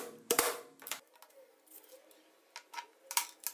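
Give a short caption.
Handling noise of a plastic quick-release bar clamp and its small metal parts on a workbench: scattered sharp clicks and knocks.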